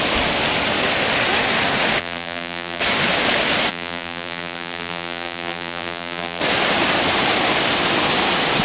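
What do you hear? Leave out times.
A waterfall about 15 metres high falling onto rocks: a steady rush of falling water.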